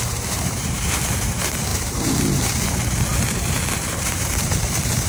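Lit sparkler fizzing and crackling steadily, held close, with a fire burning in a fire pit just behind it.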